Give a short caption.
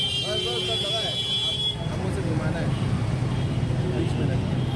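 Busy street ambience.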